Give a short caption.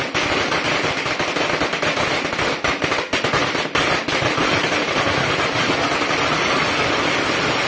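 A long string of firecrackers going off in a rapid, continuous crackle of bangs.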